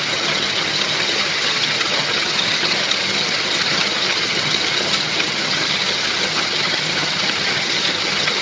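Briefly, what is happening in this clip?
Eggplant, minced pork and scallions sizzling steadily as they fry in a stainless steel pot, with a few faint clicks.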